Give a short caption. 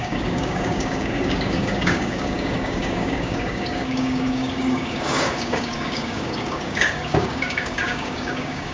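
Aquarium filter trickling and dripping water over a steady hum.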